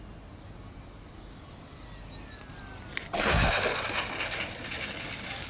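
A radio-controlled model plane's engine, faint and slowly falling in pitch at first, then loud and rushing as the plane passes low and close about halfway through. Near the end it cuts to the steady, even-pitched running of a 1/5-scale J3 Cub's O.S. 81 Alpha four-stroke glow engine.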